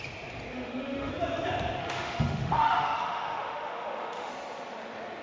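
A badminton rally with sharp racket strikes on the shuttlecock and thudding footwork on the court. The loudest strike comes a little under two and a half seconds in, with raised voices shouting around it as the rally ends.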